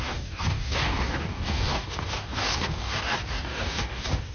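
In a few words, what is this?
towel rubbing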